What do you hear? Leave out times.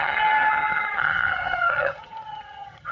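Rooster crowing.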